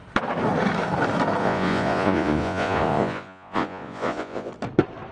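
Skateboard dropped off a trailer roof: a sharp clack as it lands on asphalt, then its wheels rolling for about three seconds, followed by a run of separate sharp clacks near the end.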